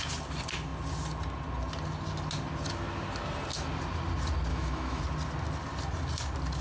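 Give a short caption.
Light clicks and taps of hard plastic as pens are handled in a Rotring Isograph set's plastic tray and its clear plastic lid is fitted back on, over a steady low hum.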